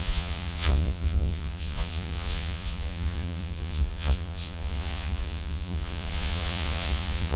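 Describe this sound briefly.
Wind buffeting the microphone in a low, steady rumble over water rushing and splashing along the hull of a small sailboat under sail, with a few brief sharp splashes or knocks.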